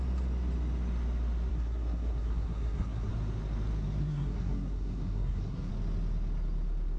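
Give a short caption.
Toyota Land Cruiser BJ73's 13B-T four-cylinder turbo-diesel running under way, its pitch stepping up and down as the gears change.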